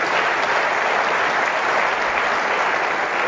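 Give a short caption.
Audience applauding.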